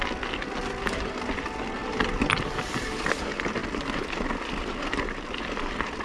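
Mountain bike rolling over a rocky dirt singletrack: tyres crunching on loose stones under a steady rushing noise, with frequent small clicks and rattles from the bike jolting over the rocks.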